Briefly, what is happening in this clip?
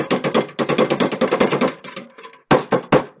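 Stick blender in a stainless steel pot of cold-process soap batter.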